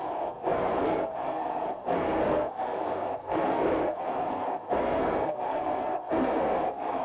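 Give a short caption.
Windshield wipers sweeping back and forth over a wet, icy windshield.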